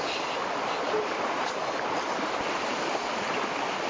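Steady rushing of a stream flowing over rocks.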